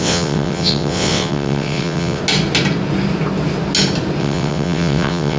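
Eating noodle soup: a brief slurp of rice noodles at the start, then a few light clicks of chopsticks and a spoon against a ceramic bowl, about a second or so apart, over a faint low hum.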